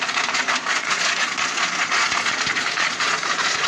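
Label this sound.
blender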